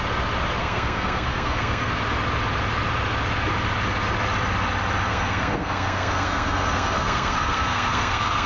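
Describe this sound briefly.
Diesel locomotive of the Okuizumo Orochi trolley train running steadily with a low hum as the train pulls slowly out.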